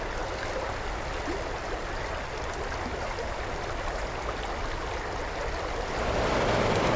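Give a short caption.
Creek water flowing over a shallow, rocky bed with a few faint clicks.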